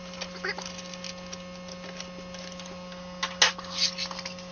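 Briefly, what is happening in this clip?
Light clicks and rattles of a circuit board and wire connectors being handled inside a Numark PT01 Scratch portable turntable's plastic case.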